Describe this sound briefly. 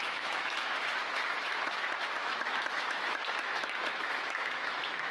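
Audience applause, breaking out suddenly and continuing steadily as a dense patter of clapping.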